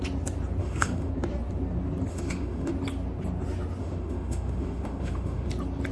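Close-up eating sounds of a man eating chicken curry and rice with his hand: chewing and small wet clicks, scattered irregularly, over a faint steady hum.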